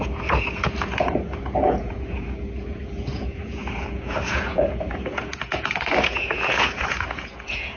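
Pages of a picture book being handled and turned, with scattered soft clicks and paper rustles and a denser burst of rustling about five and a half seconds in as a page goes over. A faint steady hum sits underneath.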